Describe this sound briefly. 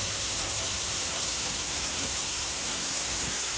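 Large waterfall: falling water and spray making a steady, even rush of noise.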